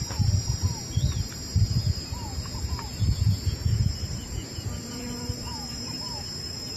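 Insects trilling steadily in a high, even buzz, with scattered short falling chirps and a few soft low thuds in the first half.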